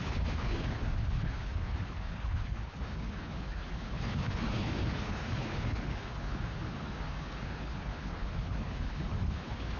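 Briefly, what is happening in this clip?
Wind buffeting the microphone with a low rumble, over the steady hiss of small waves breaking on the beach.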